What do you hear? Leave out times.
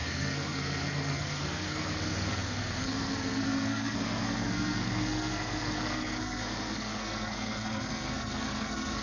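Holden HG Brougham's stock 308 V8 revved hard during a burnout, the rear tyres spinning on concrete with a dense screech of rubber.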